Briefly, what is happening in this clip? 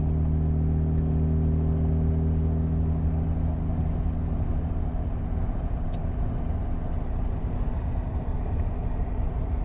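Straight-piped 2008 Acura TL Type S 3.5-litre V6 idling after a cold start, heard at the tailpipes.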